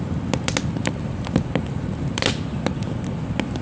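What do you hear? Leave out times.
Live fire crackling, with frequent irregular sharp pops over a faint low rush.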